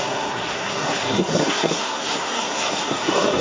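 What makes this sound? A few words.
jet airliner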